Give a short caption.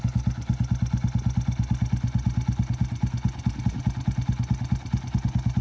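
Rotax 600 single-cylinder four-stroke engine of a flat track motorcycle idling with distinct, evenly spaced firing pulses.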